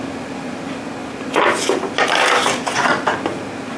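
Hands handling a paper instruction sheet and a rubber grip's packaging on a tabletop: rustling with light knocks and clatter, in two short spells from about one and a half seconds in.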